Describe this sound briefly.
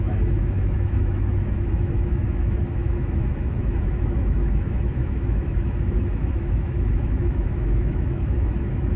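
Car driving at highway speed, heard from inside the cabin: steady low tyre and engine rumble.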